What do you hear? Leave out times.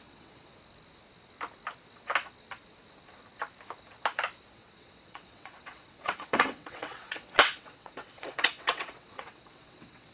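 Hard plastic toy parts of a Playmobil ambulance kit clicking and clattering as they are handled and pressed together, in irregular bursts of sharp clicks.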